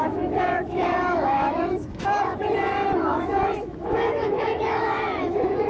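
A large group of children singing together in unison, in phrases with short breaks about one and a half and three and a half seconds in.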